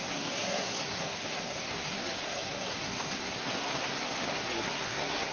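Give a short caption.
Shallow mountain stream rushing and splashing over rocks, a steady full sound of running water.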